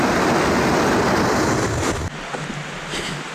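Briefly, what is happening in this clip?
Rushing water of a mountain creek and small waterfall: a steady, loud hiss.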